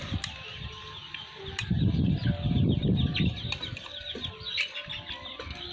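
Domestic chicken clucking softly, with a few sharp clinks. About two seconds in, a loud low rumbling of the camera being moved and handled drowns everything else for a second and a half.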